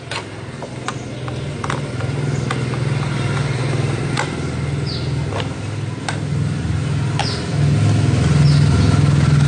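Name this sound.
vehicle engine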